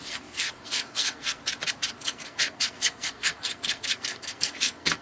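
Plastic mixing spoon scraping and pressing crumbly cookie-mix dough in a small plastic bowl. The strokes are quick, short and faint, about five a second.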